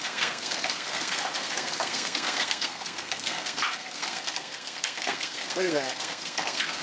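Dime-sized hail coming down hard on solar panels and the yard: a dense, continuous clatter of countless small impacts, steady throughout.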